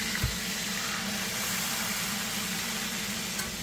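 Fish frying in hot oil in a wok, a steady sizzle, with a low thump about half a second in.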